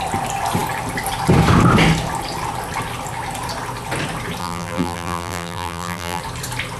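Automatic transmission fluid trickling steadily from the open TH400 case down into a bucket below. There is a louder knock about one and a half seconds in, and a few small clicks.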